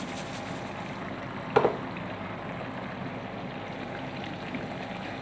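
Blended onion paste frying in hot oil in a pan: a steady bubbling sizzle. There is a single sharp knock about one and a half seconds in.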